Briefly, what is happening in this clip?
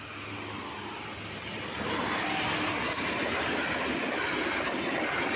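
Diesel locomotive hauling a passenger train, approaching and growing louder.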